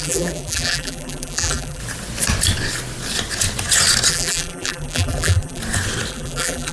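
Plastic spoon stirring and scraping sticky slime in a small plastic cup: an irregular string of clicks, taps and scrapes.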